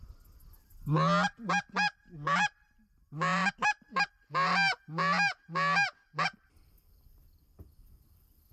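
A hand-blown goose call sounding loud honks and clucks to draw flying geese in. There is a quick run of four notes, a brief pause, then seven more, ending about two-thirds of the way through.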